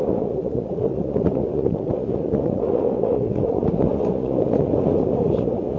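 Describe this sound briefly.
Bicycle tyres rolling over rough, snow-crusted sea ice, a loud steady rumbling noise, with wind on the action camera's microphone.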